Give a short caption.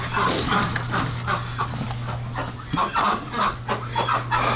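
Barn ducks quacking.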